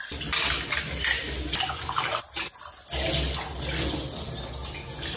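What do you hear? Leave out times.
Kitchen faucet running into a stainless steel sink while dishes are rinsed under the stream, the water splashing off a pot and bowl. It cuts out briefly a few times.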